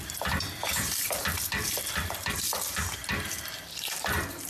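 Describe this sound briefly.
Wooden spatula stirring thick urad dal porridge in a stainless steel pressure cooker: irregular soft scrapes and light knocks against the pot.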